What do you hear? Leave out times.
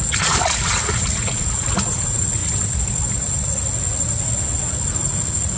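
Monkeys swimming in a pool.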